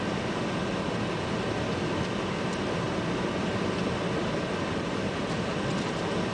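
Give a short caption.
Steady flight-deck noise of a Boeing 757-200ER taxiing after landing: idling engines and air-conditioning rush under a thin, steady whine.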